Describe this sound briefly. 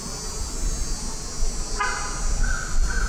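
Honeybees buzzing around an open hive, under a steady high-pitched insect chorus, with wind rumbling on the microphone.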